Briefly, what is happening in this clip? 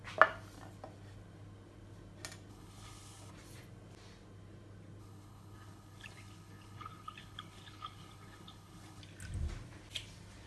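Light clicks and taps of glassware on a countertop.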